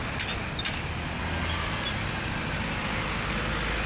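Steady road traffic noise of vehicles crossing the bridge, engines rumbling and tyres hissing, with two short clicks about half a second in.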